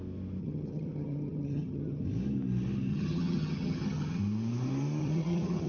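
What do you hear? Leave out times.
Drift car engine running.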